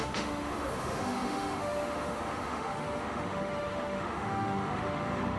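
Steady drone of a vehicle engine running at an even level.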